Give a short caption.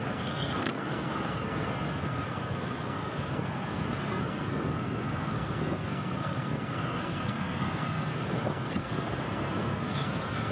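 Steady wind rush with engine and road noise from a motorcycle riding through city traffic, and a steady high whine under it.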